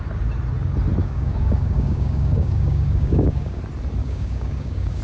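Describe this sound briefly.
A vehicle driving, a steady low engine and road rumble with wind buffeting the microphone.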